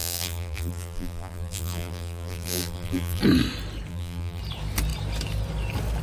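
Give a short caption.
A person eating: wet chewing and mouth smacks, with a few sharper smacks.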